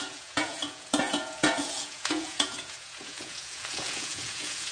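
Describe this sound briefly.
A steel spoon scraping and knocking against a metal wok as pieces are stirred into onions frying in oil, the pan ringing briefly with each stroke.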